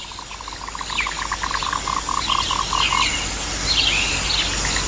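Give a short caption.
A nature-sound ambience fading in from silence.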